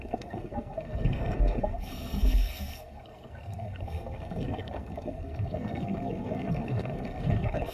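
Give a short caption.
A scuba diver breathing through a regulator, heard underwater.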